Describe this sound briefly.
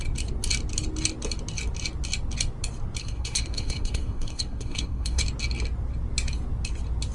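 Quick, even run of small metallic clicks as a tiny bolt on a sewing-machine motor is turned with a small hand tool.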